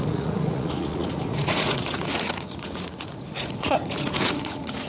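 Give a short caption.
Crinkling of a plastic Saladix snack bag and crunching of puffed cheese-ball snacks as they are handled and eaten, in several short bursts over a steady low hum.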